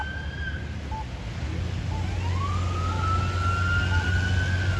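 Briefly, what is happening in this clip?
Police car siren on a slow wail, rising and falling in pitch several times over passing traffic, with a few sharp knocks.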